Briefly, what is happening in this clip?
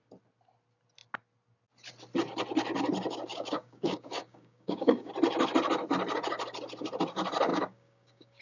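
A few light clicks.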